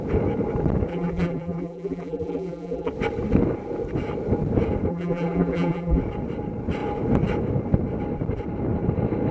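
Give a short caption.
A horse's hoofbeats drumming steadily on turf at cross-country pace, heard from a rider's helmet camera over a continuous rush of wind noise.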